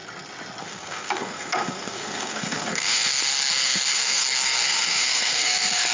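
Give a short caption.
Hope Pro 2 Evo rear hub's freehub pawls clicking in a loud, fast ratchet buzz as the rear wheel spins freely backwards against the pawls.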